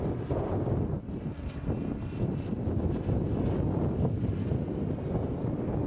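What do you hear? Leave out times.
A 700-size radio-controlled helicopter with an Airwolf scale body flying overhead: a steady whir from its rotors and motor, with wind rumbling on the microphone.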